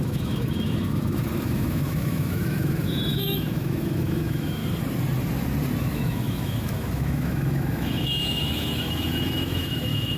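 Motorcycle riding through dense street traffic: steady engine and road rumble, with a vehicle horn sounding briefly about three and a half seconds in and again for about two seconds near the end.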